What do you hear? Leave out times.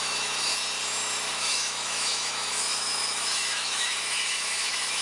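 Corded circular saw running and cutting through a long rough-sawn wooden board: a steady motor whine with cutting noise.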